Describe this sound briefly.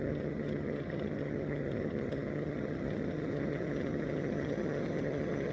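Wind buffeting the microphone of a camera on a vehicle moving along a road: a steady low rushing noise.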